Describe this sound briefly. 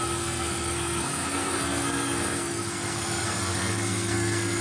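CNC milling machine contour-cutting aluminium with an end mill, the spindle and cut running steadily over the hiss of the air-driven coolant mister.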